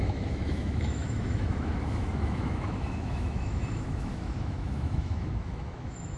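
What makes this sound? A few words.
traffic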